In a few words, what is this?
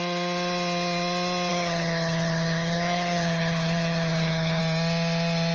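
chainsaw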